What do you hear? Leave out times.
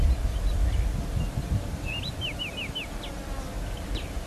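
Outdoor bush ambience: small birds chirping in short, scattered calls, over a faint steady hum.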